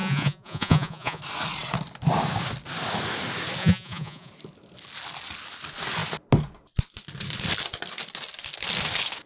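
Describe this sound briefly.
Unboxing.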